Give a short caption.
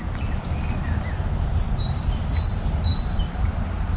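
Wind rumbling on the microphone.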